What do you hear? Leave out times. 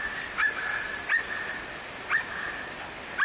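An animal calling.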